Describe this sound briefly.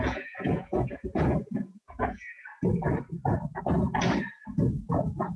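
Kicks landing on free-standing heavy punching bags: irregular clusters of thuds and slaps, with short silent gaps between.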